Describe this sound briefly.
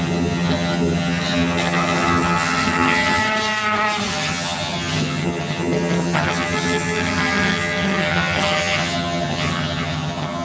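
A race-tuned Yamaha F1ZR two-stroke motorcycle being ridden hard around the circuit. The engine pitch climbs through each gear and drops at the shifts and corners, over and over.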